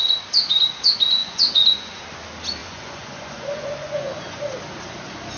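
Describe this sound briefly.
A small songbird singing a phrase of about five quick repeated notes, each sliding down into a short held note.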